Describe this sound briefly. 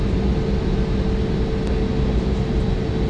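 Steady drone of an Airbus A320 airliner heard from aboard: a constant low rumble with a steady hum that does not change.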